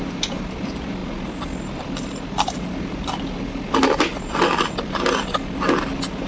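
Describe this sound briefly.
Close-miked chewing of a mouthful of rice and stir-fried young jackfruit.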